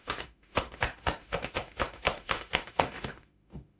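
Tarot deck being shuffled by hand: a quick run of card slaps, about five or six a second, stopping about three and a half seconds in.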